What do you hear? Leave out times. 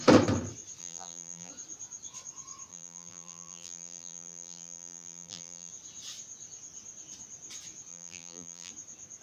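A high-pitched insect trill pulsing steadily.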